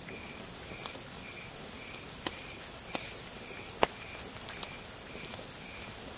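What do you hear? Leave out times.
Crickets and other night insects chirping.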